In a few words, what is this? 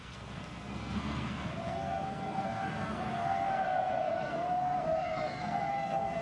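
siren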